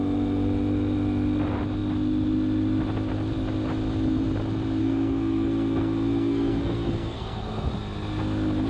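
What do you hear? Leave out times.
Vehicle engine running steadily under load.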